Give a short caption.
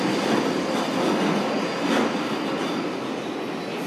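London Underground 1995 Stock tube train pulling out of the platform.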